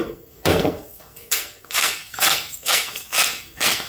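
Salt being shaken onto green beans in a pot: a knock about half a second in, then about six short shakes, roughly two a second.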